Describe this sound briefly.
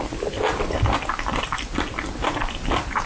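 Close-miked chewing of jajangmyeon, black bean sauce noodles: a steady run of sticky mouth clicks, smacks and small crunches, with a few louder bites scattered through.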